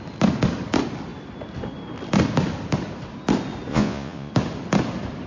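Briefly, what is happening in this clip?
Aerial firework shells bursting overhead in quick succession.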